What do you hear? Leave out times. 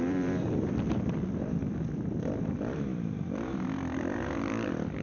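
An engine running throughout, its pitch wavering up and down.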